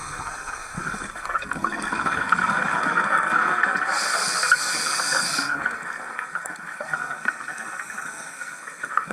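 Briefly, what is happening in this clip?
Scuba diver breathing through a regulator underwater.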